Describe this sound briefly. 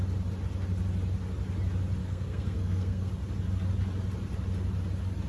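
A machine running steadily.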